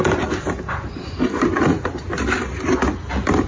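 Molded plastic car-trunk tool box being handled: irregular clicks, knocks and rustling as it is turned over and its lid tab is gripped, with louder knocks about one and a half seconds in and near the end.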